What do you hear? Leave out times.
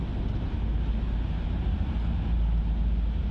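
Road traffic: vehicle engines and tyres running by.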